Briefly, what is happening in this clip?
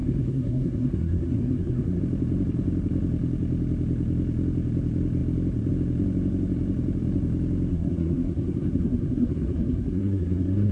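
BMW S1000XR's inline-four engine running at low road speed, mostly steady.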